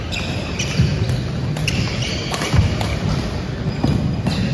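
Badminton rally in a large gym hall: sharp strikes and quick footfalls on the wooden court, with short high squeaks of court shoes, all echoing in the hall. The loudest is a single low thud nearly three seconds in.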